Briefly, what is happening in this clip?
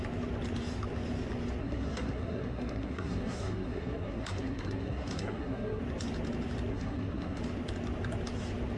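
Soft typing on a laptop keyboard: irregular, scattered key clicks over a faint steady hum.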